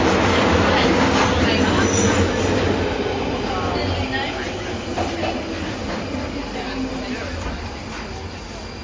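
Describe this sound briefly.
London Underground Northern Line train (1995 stock) running through the tunnel, heard from inside the carriage: a loud, steady rumble with wheel-on-rail clatter.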